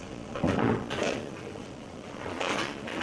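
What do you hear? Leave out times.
Tabletop handling noises: a few short knocks and rustles as scissors cut ribbon and a satin ribbon is tied around a tin can.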